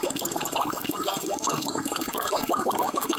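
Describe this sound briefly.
Water boiling: a dense, unbroken stream of small bubbles bursting, each a short upward-sliding blip.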